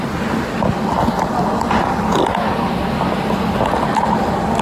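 Handling noise from the filming phone being picked up and moved: scattered short clicks and knocks, about nine in all, over a steady background hum.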